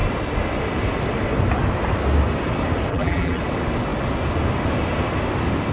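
Steady road traffic noise of a busy city street, a low rumble of passing vehicles, with a couple of faint, brief high chirps about three and four seconds in.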